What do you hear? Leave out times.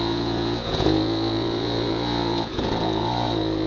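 280cc two-stroke trials motorcycle engine running under load as the bike is ridden, its pitch rising and dipping again and again with the throttle.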